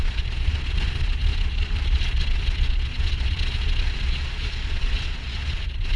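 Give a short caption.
Wind rushing over a motorcycle-mounted camera's microphone.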